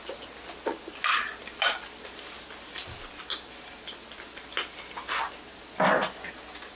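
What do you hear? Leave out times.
Close-miked chewing of a mouthful of baked mac and cheese with a phyllo-pastry topping: wet mouth sounds and scattered crackly clicks.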